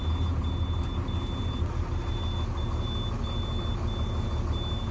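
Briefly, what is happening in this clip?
Dash warning chimes and an evenly pulsing high beeper at key-on.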